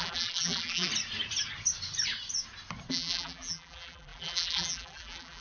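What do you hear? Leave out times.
A colony of zebra finches chirping and calling, many short overlapping chirps without pause, with wings fluttering now and then.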